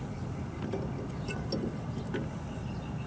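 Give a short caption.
Light handling noise as hands work a drive belt onto a belt-drive clutch basket.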